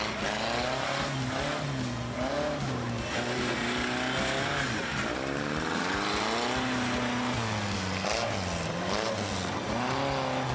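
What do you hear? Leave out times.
Off-road 4x4 engine revving hard, its pitch rising and falling over and over as the throttle is worked on a steep dirt climb.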